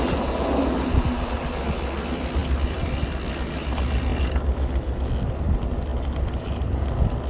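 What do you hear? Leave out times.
Mountain bike riding over a gravel path: tyres crunching on loose stones and the bike rattling over bumps, heard as steady noise with frequent knocks.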